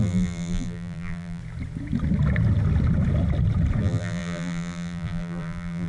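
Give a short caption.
Scuba regulator exhalations underwater.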